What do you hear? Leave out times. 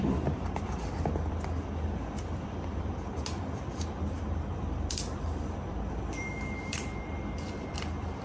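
Scattered light clicks and taps of hands handling things, over a steady low hum.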